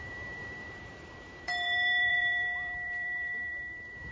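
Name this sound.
bell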